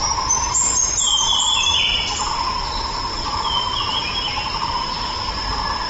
華龍巷, Yuchi Township, Nantou County - In the woods
Birds singing, in the woods